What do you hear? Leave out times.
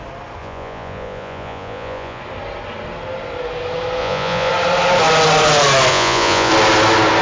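Racing motorcycle engines at high revs.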